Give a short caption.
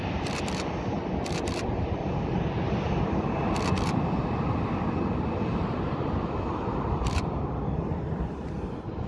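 Boeing 737-800's CFM56-7B turbofan engines running at taxi power: a steady rumble with a faint whine.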